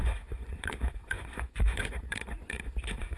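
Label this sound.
wind noise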